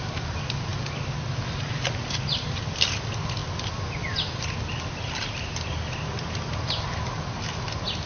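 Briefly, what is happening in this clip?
Bamboo rails being handled and lashed to wooden posts: scattered light clicks and rustles.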